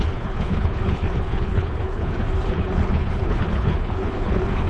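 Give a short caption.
Steady wind rush buffeting the microphone of a bicycle-mounted action camera while riding, heaviest in the low end.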